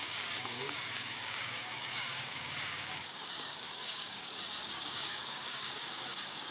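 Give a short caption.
Small electric motor of a homemade toy tractor running steadily, with a high, insect-like whine as it drives the tractor and trailer along.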